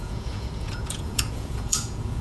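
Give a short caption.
Light metal clicks and clinks as rocker arms on their shaft are set by hand onto the intake side of an aluminium cylinder head.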